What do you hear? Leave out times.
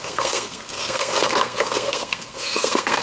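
Plastic bag of frozen chopped kale crinkling as it is shaken out, with frozen pieces dropping into the pot in irregular crackles.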